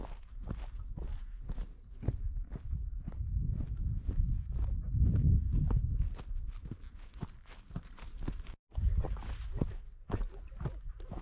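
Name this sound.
footsteps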